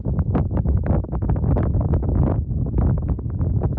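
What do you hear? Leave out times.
Wind buffeting the microphone in irregular gusts.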